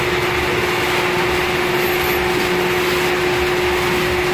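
Steady hum and hiss of a wall-mounted room air conditioner running, with one constant low tone.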